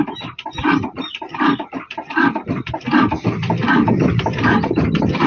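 Old Hornsby-type diesel oil engine running slowly, its exhaust chugging in a steady beat about every three-quarters of a second, with light mechanical clatter between the beats.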